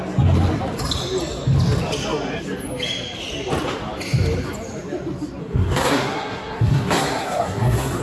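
Squash rally: the ball is struck and thuds heavily off the court walls five times, roughly every one to two seconds. Short high squeaks of sneakers on the hardwood floor come between the hits, with reverberation from the enclosed court.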